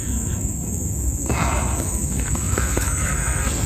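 Insects chirring in a steady, high-pitched outdoor chorus, with a low rumble underneath and a few faint ticks in the second half.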